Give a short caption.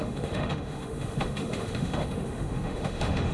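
Steady low rumble with scattered sharp metallic clicks and clanks.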